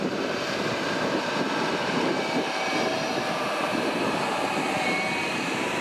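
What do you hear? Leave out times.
Heavy earth-moving machinery working on a dirt mountain road: engines running under load, with scraping and clattering of rock and earth. The sound changes abruptly several times.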